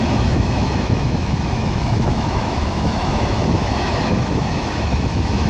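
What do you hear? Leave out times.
A freight locomotive's horn sounds a long blast.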